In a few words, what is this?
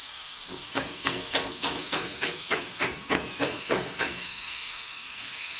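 spray gun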